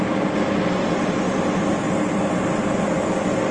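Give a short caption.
A steady mechanical hum with a few held tones over an even rushing noise, unchanging in level.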